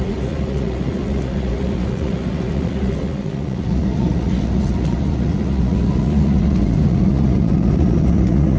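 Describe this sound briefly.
Airbus A320's IAE V2500 engines heard from inside the cabin: a steady hum with a few held tones.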